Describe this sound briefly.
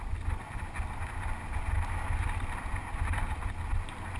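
Wind buffeting the microphone of a mountain bike's camera as the bike rolls along a dirt track, a gusting low rumble over the hiss of tyres on the ground, with a few small rattles of the bike.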